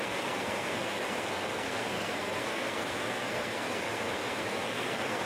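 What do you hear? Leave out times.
Waterfall: white water falling onto rocks and into a pool, a steady, even rush.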